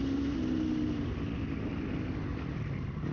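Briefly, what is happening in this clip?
KTM 350 SX-F single-cylinder four-stroke motocross engine heard up close from the rider's position, revving up and down again and again as the throttle is worked and gears change around a dirt track.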